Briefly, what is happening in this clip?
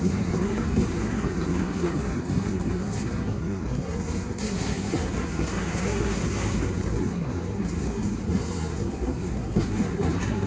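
Freight train of loaded ethanol tank cars rolling slowly past on a line in poor repair: a steady rumble of steel wheels on rail with occasional clacks.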